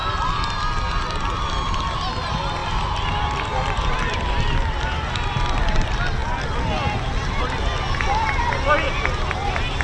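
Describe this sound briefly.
Voices of spectators and players calling across a soccer field.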